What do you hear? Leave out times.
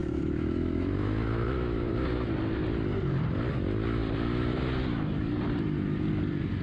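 Honda CRF250X enduro bike's single-cylinder four-stroke engine running hard, heard from on board: the revs climb and drop again and again as the bike accelerates, changes gear and backs off through the track's corners.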